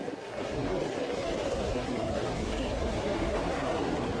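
Ocean surf breaking, a steady wash of waves, with wind rumbling on the microphone.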